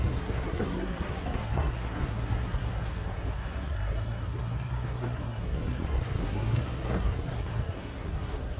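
Chevrolet Colorado ZR2 pickup driving slowly up a rocky dirt trail: a low, steady engine drone with scattered clicks and crunches of stones under the tyres. The sound cuts out for a moment just after the start.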